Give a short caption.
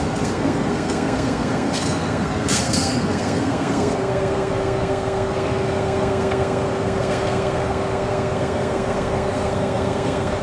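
Steady machinery hum from a moored warship.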